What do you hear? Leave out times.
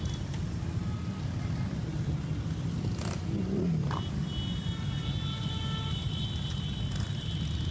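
A procession of large cruiser and touring motorcycles riding past close by, their engines making a continuous loud low rumble.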